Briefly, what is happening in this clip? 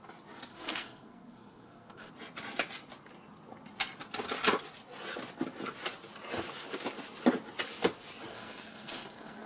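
Cardboard shipping box being handled and opened by hand: tape pulled off, flaps rustling, and the box knocked and set down, giving irregular rustles, scrapes and knocks.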